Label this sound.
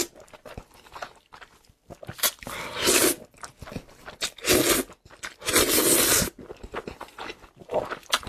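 slurping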